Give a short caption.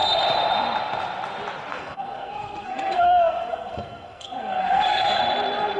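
Handball game sound in an echoing sports hall: the ball bouncing on the court floor, with players shouting and calling out in several loud spells.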